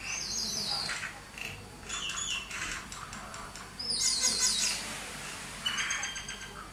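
Common mynas calling: groups of quick, high chirps and whistles mixed with harsher chattering notes, the loudest group about halfway through.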